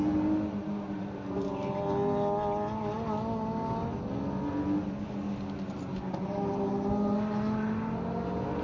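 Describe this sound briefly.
E36 BMW M3's inline-six engine heard from inside the cabin, revving up and easing off again and again through the bends.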